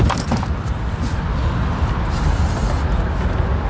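A few short knocks and rustles in the first half second from handling the trunk floor carpet over the spare-tire well, over a steady low rumble.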